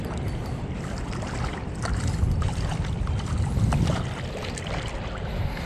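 Wind buffeting the microphone: an unsteady low rumble that swells and fades, with scattered faint ticks above it.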